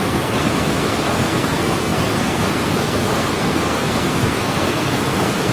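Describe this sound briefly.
Ryuzu Falls, a cascade waterfall, pouring into its plunge pool: a steady, dense rush of falling water with no change.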